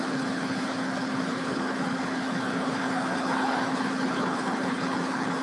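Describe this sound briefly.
Engine-driven hydraulic power unit for rescue tools running steadily, a constant hum with no change in speed.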